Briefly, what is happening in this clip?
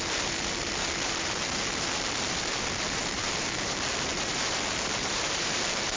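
Wind rushing loudly over the microphone of a moving motorcycle, with its engine running steadily underneath.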